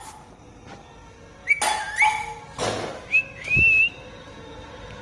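Rose-ringed parakeet whistling. There is a wavering whistle that dips and then rises about two seconds in, with scratchy noise around it, then a short sharp noise, then a rising two-note whistle near four seconds.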